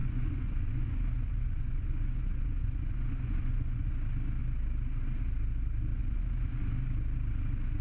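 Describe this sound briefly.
Light single-engine aircraft's piston engine and propeller running steadily in cruise, heard from outside under the wing with airflow rushing past. The drone holds at one even pitch and level throughout.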